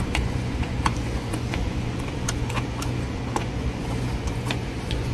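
Scattered light clicks and ticks of plastic water tubing and fittings being handled inside an RV's low-point-drain bay, over a steady low hum.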